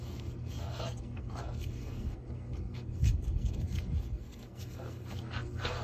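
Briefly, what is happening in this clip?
Braided cord rubbing and sliding as a monkey's fist knot is pulled tight by hand, in scattered short rustles and scrapes.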